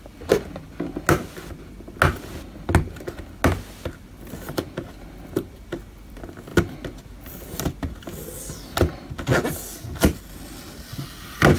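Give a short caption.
Fingernails picking at and peeling round sticker seals off a clear plastic box, the thin plastic giving irregular sharp clicks and crackles.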